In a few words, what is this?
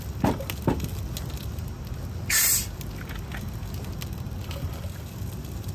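frying meat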